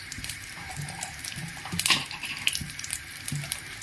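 Hot ghee sizzling with a whole dried red chilli in it for a tadka: a steady hiss with scattered crackling pops, one louder about two seconds in.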